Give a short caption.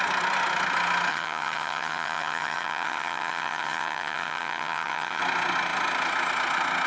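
Engine of a tractor-based sugarcane grab loader running steadily as the loader drives across the field.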